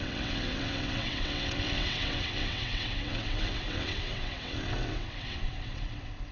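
Dirt bike engine running hard under throttle, its note rising and falling as the rider works the throttle, with wind rushing past the helmet-mounted camera. It starts after a brief moment of silence and gets quieter over the last couple of seconds as the bike slows.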